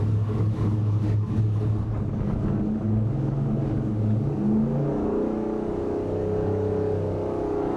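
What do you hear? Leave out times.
Freshly rebuilt Chevrolet 327 small-block V8 with a roller cam, idling.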